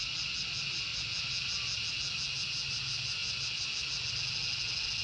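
Loud, steady insect chorus: a high buzzing drone that pulses rapidly and evenly, about eight times a second.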